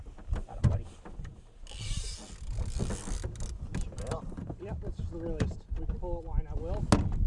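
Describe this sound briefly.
Wind buffeting the microphone and chop on a small aluminium fishing boat, with repeated knocks and thumps of gear against the hull as a fish is brought alongside.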